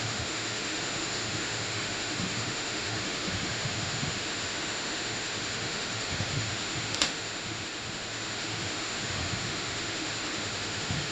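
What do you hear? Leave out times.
Cauliflower florets being cut on a boti, a fixed upright curved blade, giving a few sharp snaps.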